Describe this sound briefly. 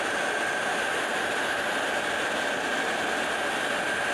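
Heat gun blowing steadily: a rush of air with a steady high whine from its fan, as it shrinks heat-shrink tubing over soldered wires.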